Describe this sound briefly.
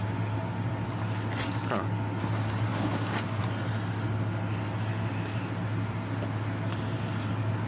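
Steady hum of an electric fan running.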